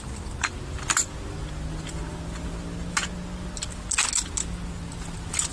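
Shock-corded aluminium poles of a folding bucket-style camping chair clicking and clacking as the leg sections snap together and slot into the frame hub: separate sharp clicks, with a quick cluster about four seconds in.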